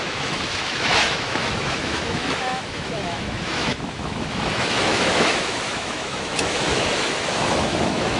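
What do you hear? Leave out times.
Wind buffeting the microphone over waves and water rushing past the hull of a sailboat under sail in a fresh breeze.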